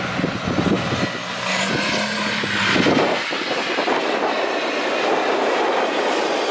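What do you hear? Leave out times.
Diesel-powered monster truck engine revving hard again and again, its pitch rising and falling with each blip of the throttle.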